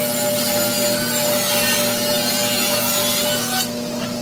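Table saw cutting a board: the blade's cutting noise over the steady hum of the running saw. The cut stops suddenly about three and a half seconds in, and the saw keeps running.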